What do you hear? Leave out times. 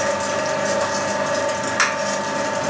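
Electric meat grinder running with a steady whine as it minces pork through a fine plate, with a few short knocks in between.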